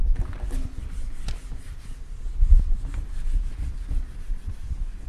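Board duster rubbing across a chalk blackboard in repeated wiping strokes, erasing chalk.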